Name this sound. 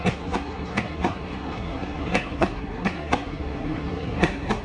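train wheels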